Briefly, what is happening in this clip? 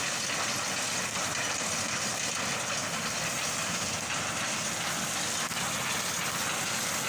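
Tractor-mounted ABS wheat reaper cutting standing wheat.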